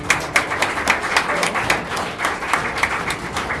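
A small crowd of people clapping, many separate hand claps close together and uneven, greeting a boxer who has just been called up.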